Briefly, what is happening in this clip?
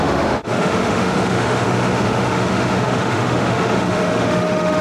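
Cessna 172N Skyhawk's four-cylinder Lycoming engine and propeller droning steadily in flight, heard from inside the cabin, with a couple of steady tones over the noise.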